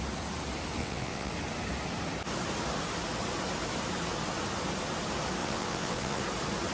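Mountain creek rushing over rocks and small cascades: a steady, even rush of water, with a slight shift in tone about two seconds in.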